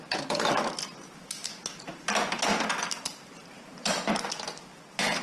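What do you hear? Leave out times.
Hand tools clicking, scraping and clanking against the steel chassis and parts of a desktop computer tower being taken apart for scrap, in irregular bursts with short pauses.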